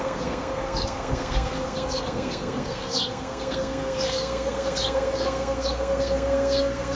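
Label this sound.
insect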